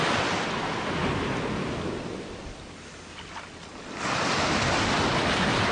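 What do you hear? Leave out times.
Small surf breaking and washing up a sandy beach.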